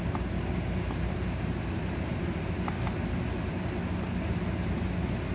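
Rooftop package air-conditioning unit running steadily, its fans and compressor making a constant low mechanical noise, with a couple of faint clicks from the buttons on the economizer controller's keypad being pressed.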